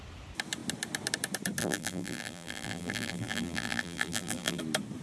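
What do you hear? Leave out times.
Small hammer tapping a wooden wedge into the eye of an axe head to lock the handle in. A few scattered taps come first.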